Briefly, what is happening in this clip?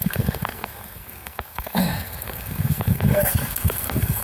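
Scattered sharp clicks and knocks and crackling dry grass as a trapped otter is hauled out of the pond edge in its trap, with brief low muttering.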